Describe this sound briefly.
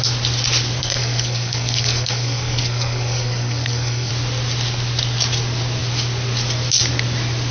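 Light clicks and taps of Yorkie puppies' claws on a hardwood floor and of toys being knocked about.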